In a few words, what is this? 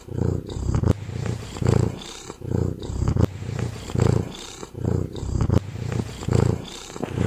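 cat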